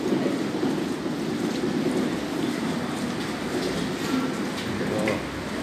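Steady rumble of city traffic carried into a pedestrian underpass beneath a wide street, echoing off the concrete, with faint distant voices.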